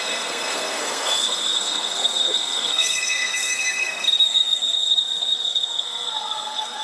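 High-pitched whistles blown in long, held blasts in a reverberant pool hall, several pitches overlapping at times. A new blast starts about a second in and another about four seconds in, over a steady noisy din of the hall.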